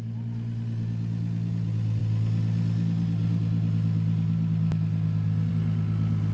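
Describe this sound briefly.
Toyota Supra's single-turbo inline-six idling steadily with a low, even note.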